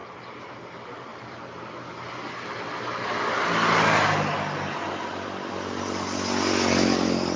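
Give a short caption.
Road traffic: motor vehicles passing close by over a steady background hum.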